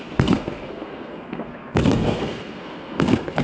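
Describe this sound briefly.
Argento Feuerwerk 'Valentin' 30 mm fan cake firing its shots in a slow, even sequence.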